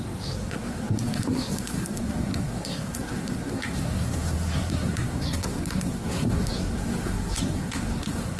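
Silicone spatula stirring thick cream cheese batter in a ceramic bowl: soft wet squishing and scraping with many small sharp clicks of the spatula against the bowl, and two dull knocks, one about half a second in and a louder one later. Faint bird chirps in the background.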